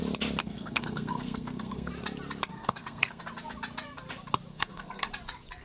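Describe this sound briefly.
Long knife chopping the pointed tips off a heap of freshwater snails on a wooden block.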